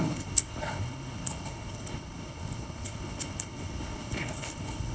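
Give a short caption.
Small scissors snipping ribbon.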